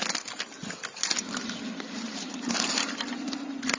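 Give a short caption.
Small finches' wings fluttering and flapping in irregular bursts of rustling.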